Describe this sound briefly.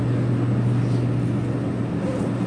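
C751B metro train standing at a station with its doors open: a steady hum from its air-conditioning and auxiliary equipment, with a low drone that fades and comes back a couple of times and faint clicks over it.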